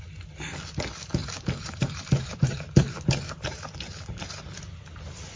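Goat kid eating fresh grass from a wooden crate. A run of about eight sharp clicks comes at about three a second, then fainter rustling.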